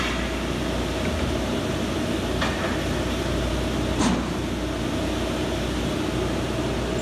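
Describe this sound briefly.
Finger jointing line running.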